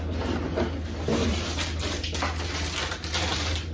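Rustling and light clicks of plastic graded-comic slabs and packing being handled, over a steady low room hum.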